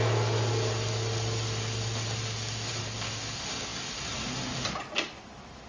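The record's final held note fades out over the surface hiss of the disc. About four and a half seconds in come a couple of clicks as the turntable's stylus lifts off the record, and the hiss stops.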